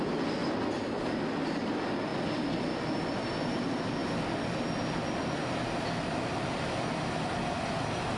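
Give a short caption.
Nagoya subway Meikō Line train running through the tunnel, heard from on board: a steady loud roar of wheels on rail, with a faint motor whine that slowly rises in pitch as the train gathers speed.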